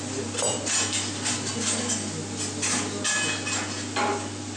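Kitchen clatter: irregular sharp clinks and knocks of utensils and dishes, about seven in five seconds, a few ringing briefly, over a steady low hum.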